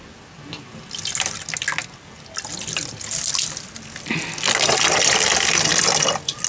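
Water poured slowly from a plastic bucket into a funnel in a plastic bottle: scattered drips and small splashes at first, then a steadier trickling stream from about four and a half seconds in.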